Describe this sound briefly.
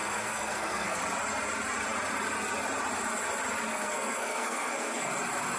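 Propane torch boosted with compressed air, its flame burning with a steady, even rushing noise as it heats steel for bronze brazing.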